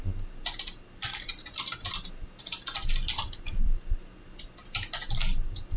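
Typing on a computer keyboard: runs of quick key clicks broken by short pauses.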